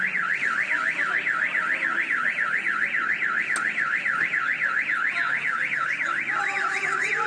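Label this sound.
car alarm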